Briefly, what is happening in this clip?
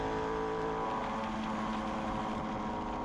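Tomos XL 45 moped's small two-stroke single-cylinder engine with a Tecno Bullet exhaust, running while riding. It holds a steady note, with its pitch stepping down and back up abruptly several times.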